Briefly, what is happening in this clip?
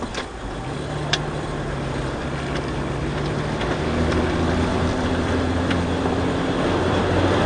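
Vehicle engine running with road noise while driving, heard from the moving vehicle.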